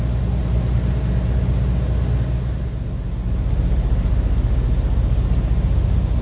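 Truck diesel engine idling: a steady low rumble that gets a little louder about halfway through.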